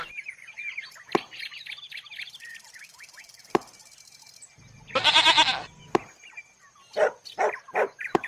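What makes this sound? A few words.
goose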